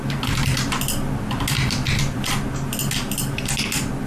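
Computer keyboard keys being pressed: a dozen or so sharp clicks in irregular clusters, over a faint steady low hum.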